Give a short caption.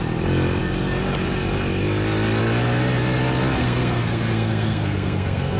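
Honda TRX90 youth ATV's small four-stroke single-cylinder engine running under way, heard from the rider's helmet.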